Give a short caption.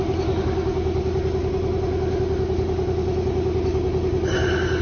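Electric air compressor running with a steady hum.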